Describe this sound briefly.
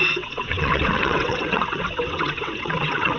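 A diver breathing underwater through a regulator.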